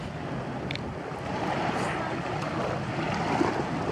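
Shallow sea water lapping and swishing, with a steady rush of surf and wind and a couple of faint ticks.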